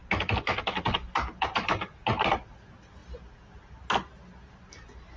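Computer keyboard typing: a quick run of about a dozen keystrokes over roughly two seconds, then one more lone click a couple of seconds later.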